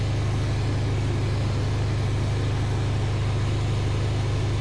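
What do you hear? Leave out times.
Engine of a drain jetting machine running steadily, with the hiss of the high-pressure water jet blasting through the drain.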